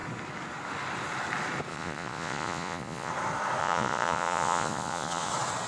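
Gusty wind buffeting the microphone over the distant Pratt & Whitney PT6 turboprop of a Pilatus PC-12. The engine noise grows louder from about three seconds in, with a high hiss building toward the end.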